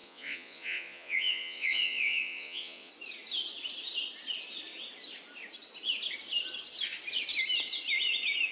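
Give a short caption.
Many birds singing with chirps and high buzzing insect trills over a faint steady hiss.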